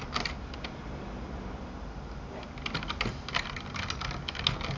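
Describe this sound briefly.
Typing on a computer keyboard in two runs of quick key clicks.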